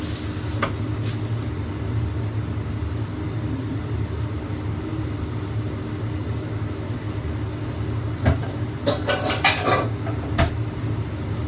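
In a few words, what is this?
wok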